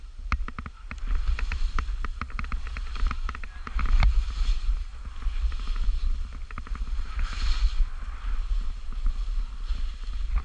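Wind buffeting an action camera's microphone with a heavy, uneven rumble, over scattered clicks and knocks, two of them sharper, about a third of the way in and near the end.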